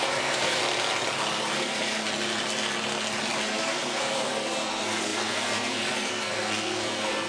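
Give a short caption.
Handheld thermal fogging machine running with a steady, unbroken drone.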